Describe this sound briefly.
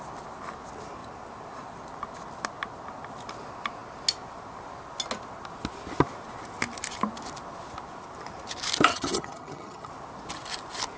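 Small clicks, ticks and scrapes of hands and a hand tool working at a motorcycle's carburettor-to-engine intake rubber.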